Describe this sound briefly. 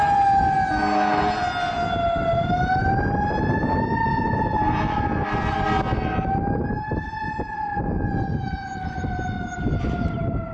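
Emergency vehicle sirens on a response run: a slow wailing siren gliding down and up.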